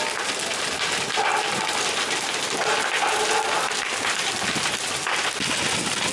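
Large shed fire burning fiercely, a dense steady crackle with many sharp pops and snaps.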